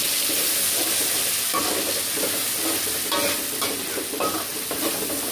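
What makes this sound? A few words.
blender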